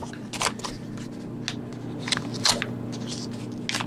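Paper envelopes and a pair of scissors being handled, with a few separate short rustles and clicks, the loudest about halfway through. Near the end the scissors begin cutting open the edge of a paper envelope.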